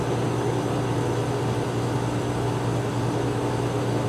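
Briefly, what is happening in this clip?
Steady motor hum from outdoor equipment, holding one even low tone with a higher one above it.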